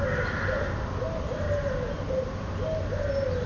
Maintenon, France - Magpies
Birds singing and general ambience in a semi-rural place.